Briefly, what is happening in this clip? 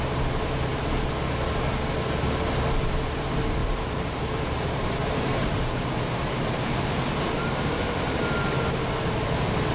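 Inside a New Flyer Xcelsior XD40 transit bus under way: the rear-mounted Cummins ISL9 diesel engine running, with steady road and ventilation noise. A faint whine rises and falls several times.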